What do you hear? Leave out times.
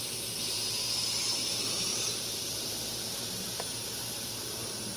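Steady outdoor hiss of evening woods.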